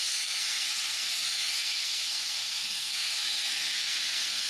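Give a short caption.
Steam locomotive standing at the platform and blowing off steam.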